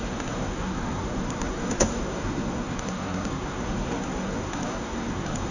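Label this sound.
computer mouse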